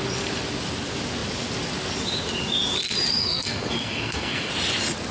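Steady outdoor background noise, with a bird's short, high call about two and a half seconds in and a couple of faint clicks.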